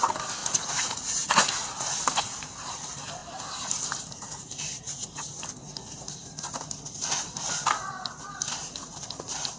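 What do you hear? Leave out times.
Hands squeezing and breaking up lumps of wet red sand in a plastic tub of muddy water: wet squelches and gritty crumbling crunches. Faint voice-like calls can be heard in the background.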